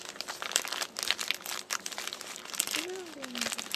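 Packaging being handled: irregular crinkling and rustling as a parcel is unwrapped.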